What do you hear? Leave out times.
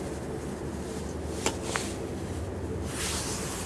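Inclinometer probe and its cable being lowered by hand into the borehole casing.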